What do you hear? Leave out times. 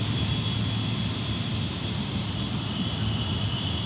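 Electric commuter train running past on the tracks, its rolling rumble and high whine fading steadily as it moves away.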